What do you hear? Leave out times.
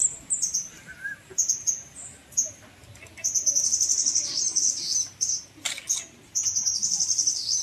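Small birds chirping.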